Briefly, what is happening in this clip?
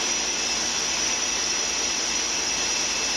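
2015 Cummins ISX15 inline-six diesel running on a test stand, with a steady high whine over the engine.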